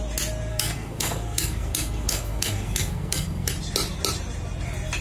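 Sharp metal-on-metal knocks, about two to three a second, as a steel rod is struck down against the bearing inside a Yanmar harvester track roller's hub to drive it, under a steady low hum.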